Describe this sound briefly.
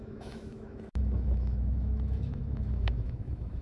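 Solaris Urbino 12 IV city bus running.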